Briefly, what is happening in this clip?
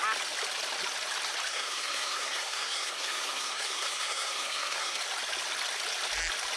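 Camel grunting and groaning in a few drawn-out calls over a low rumble. After a break, a flock of mallard ducks quacks over the steady rush of flowing water.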